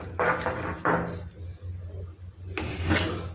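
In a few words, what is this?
wood filler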